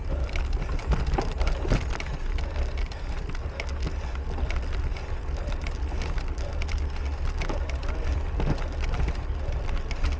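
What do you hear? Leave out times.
Wind buffeting the microphone over the rattling and knocking of a cyclocross bike ridden over rough ground.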